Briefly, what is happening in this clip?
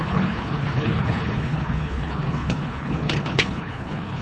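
Steady low mechanical hum.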